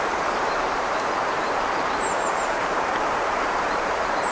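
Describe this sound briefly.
Steady rush of a shallow mountain river flowing over stones.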